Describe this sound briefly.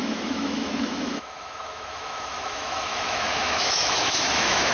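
A Thameslink Class 700 electric train running past close by at speed.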